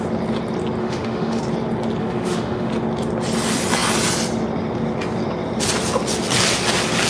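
Close-miked chewing of a mouthful of loaded deli-meat sandwich on a soft bun, with wet mouth and squishing sounds. These grow louder about three and a half seconds in and again from about five and a half seconds in, over a steady low hum.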